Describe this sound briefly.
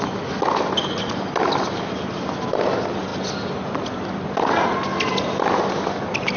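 Tennis rally.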